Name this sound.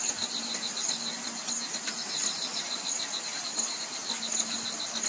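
insects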